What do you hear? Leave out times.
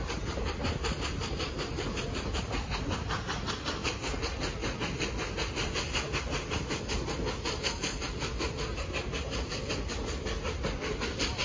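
Heritage excursion train running along the line: a steady rumble of rolling cars with the clickety-clack of wheels over the rail joints.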